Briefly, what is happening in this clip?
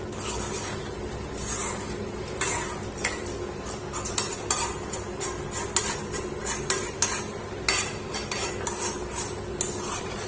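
Metal spatula scraping and knocking against a kadai as a thickening milk mixture for peda is stirred, in irregular strokes throughout, over a steady low hum.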